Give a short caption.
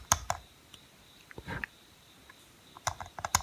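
Steel carving knife cutting and scraping into the face of a stone seal clamped in a seal vise: three short bouts of rapid, scratchy clicks.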